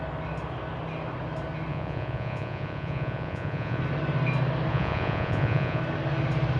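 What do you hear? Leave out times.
Metra diesel-electric locomotive leading a commuter train toward the listener at speed, its engine drone growing steadily louder as it approaches.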